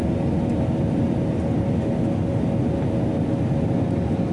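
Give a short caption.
Cabin noise inside an Airbus A320-family jet airliner in flight: a constant low rumble of engines and rushing air, with a few steady humming tones over it.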